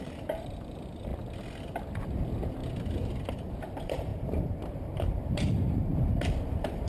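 Road bike rolling along a street, heard from a bike-mounted camera: a steady low wind and road rumble with sharp clicks and rattles from the bike and its mount, about six of them, irregularly spaced.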